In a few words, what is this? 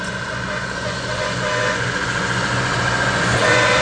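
vehicle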